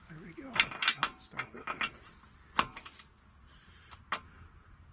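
Ratcheting wrench and socket on a steering rack mounting bolt: a string of irregular metallic clicks and clinks as the bolt is tightened toward 90 Nm.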